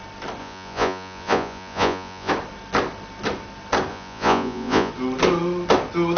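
A steady percussive beat, about two hits a second, with a low bass line joining about four and a half seconds in.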